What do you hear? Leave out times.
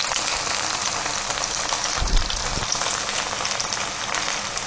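Marinated chicken pieces sizzling as they shallow-fry in hot sunflower oil, a steady dense hiss.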